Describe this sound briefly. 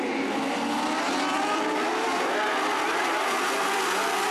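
Several dwarf race cars' motorcycle engines running together, their overlapping pitches rising and falling as the cars accelerate and lift around the track.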